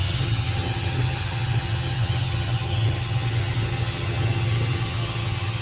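Electric motor drive of a remote-controlled fold-down wall table running with a steady low hum as the tabletop lowers to level.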